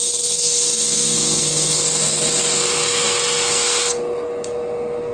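Beauty-shear blade held in a jig against the spinning 60-micron abrasive disc of a Scimech flathone sharpening machine: a loud, steady grinding hiss that starts abruptly and cuts off about four seconds in, as the blade is lowered onto the disc and lifted off. The machine's motor hums steadily underneath throughout.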